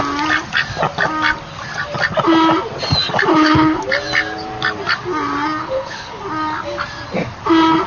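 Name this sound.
animal calls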